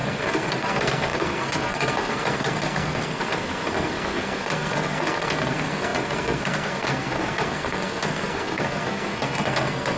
Heavy Rain
A recording of a heavy tain at night in Tyumen at 17.06.2022, 2:03 AM
Ypu can also hear water drops.
Drops, Nature, Rain, Splash, Water, Window